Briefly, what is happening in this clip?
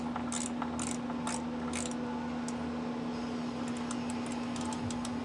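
Hand-tool work on motorcycle brake-line banjo bolts.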